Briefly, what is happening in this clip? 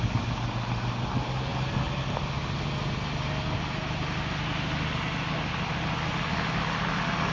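Tractor engine running steadily while mowing grass, slowly growing louder as the tractor comes closer.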